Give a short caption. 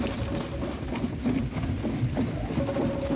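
Rock crusher running: a steady mechanical drone under a dense, irregular clatter of stone being crushed.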